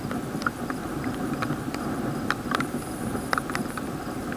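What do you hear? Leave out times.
Raindrops striking the plastic waterproof housing of an action camera: irregular sharp ticks over a steady low rush.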